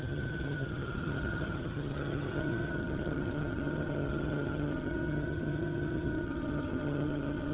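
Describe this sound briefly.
Electric motor and propeller of a battery-powered RC airplane running in flight, a steady whine over heavy wind rumble, heard from a camera mounted on the plane.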